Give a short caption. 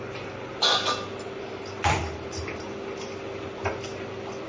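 Steel kitchen utensils and cookware clinking and knocking at a gas stove.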